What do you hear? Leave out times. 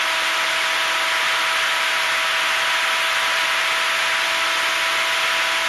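Electric motor and propeller of a HobbyZone Super Cub RC plane running steadily in flight, heard from a camera on the plane, a steady whine over loud airflow hiss. The whine's pitch creeps slowly upward.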